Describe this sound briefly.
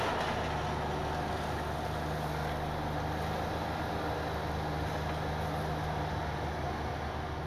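Cat mini excavator's diesel engine running steadily as the machine works.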